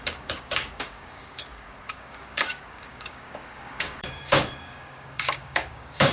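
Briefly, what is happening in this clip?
Screwdrivers and a steel snap ring clicking and tapping against the clutch drum and return-spring retainer of an automatic transaxle as the snap ring is worked into its groove. The clicks are sharp and irregular, in quick runs, and a few ring briefly like struck metal.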